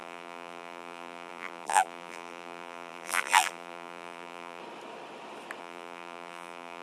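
A few short plastic clicks from a cuticle oil pen being handled and opened, two about one and a half seconds in and two more about three seconds in, over faint steady hiss.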